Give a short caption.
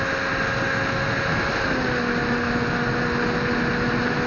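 Dynam Hawk Sky RC plane's electric motor and propeller under throttle.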